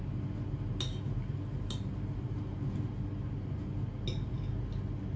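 A metal spoon and fork clinking against a plate three times, about a second in, a second later, and again near two-thirds of the way through, over a steady low hum.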